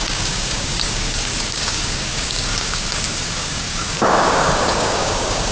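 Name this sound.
gunshot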